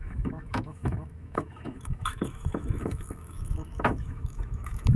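Scattered clicks and knocks of fishing line and tackle being handled in a small wooden boat, over a steady low rumble of water and wind, with a louder thump near the end.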